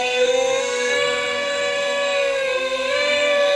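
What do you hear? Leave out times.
Two radio-controlled Alpha Jet models flying together, their ducted fans giving a steady whine whose pitch slowly wavers up and down.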